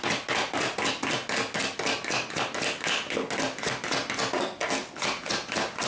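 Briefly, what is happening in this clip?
Tarot cards being shuffled by hand.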